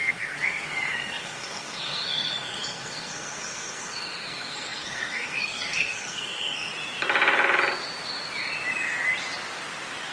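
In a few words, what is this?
birds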